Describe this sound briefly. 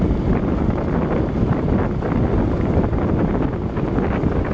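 Loud, steady wind buffeting on the microphone of a handlebar-mounted camera on a bicycle descending at about 50 km/h.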